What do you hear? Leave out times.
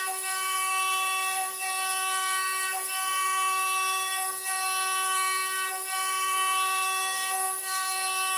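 High-speed CNC milling spindle at 22,000 rpm with a 2 mm carbide end mill cutting brass: a steady whine with many overtones.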